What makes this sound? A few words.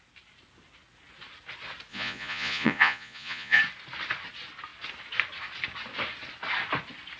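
crowd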